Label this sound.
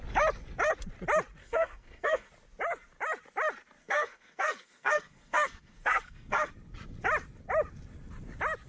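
dog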